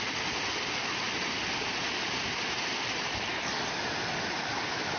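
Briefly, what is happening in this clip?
Shallow mountain stream rushing and splashing over rocks in small cascades, a steady rush of water.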